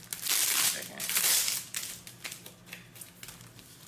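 Clear plastic packaging crinkling in two short bursts, about half a second and one and a half seconds in, as it is handled and pulled off a planner sticker book, followed by quieter rustling.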